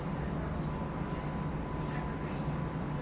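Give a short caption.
New Orleans Canal Street streetcar running, a steady low hum and rumble of the car.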